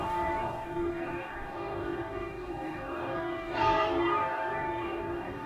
Cannaregio, Venise, Italie - Church bells in Venice
Church Bells in Venice, Zoom H6